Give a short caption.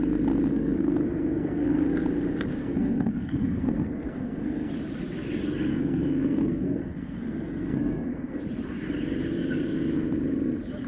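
Go-kart engine heard from onboard, running hard on the straights and dropping back briefly each time the driver lifts for a corner, several times.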